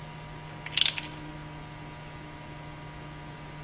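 Stubby 3/8-inch ratchet clicking in one quick run of a few clicks about a second in, as the bolt holding the front ABS wheel speed sensor is snugged down. A steady low hum underneath.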